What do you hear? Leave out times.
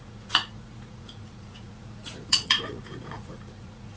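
Metal hand tools being picked up and set down on a workbench while a bonsai pot is handled: scattered light clicks and clinks.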